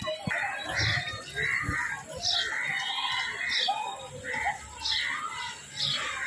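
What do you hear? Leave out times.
Birds chirping.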